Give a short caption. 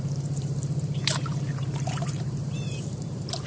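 Canoe paddle strokes in calm water, with water trickling and dripping off the blade and scattered small sharp clicks, over a steady low hum.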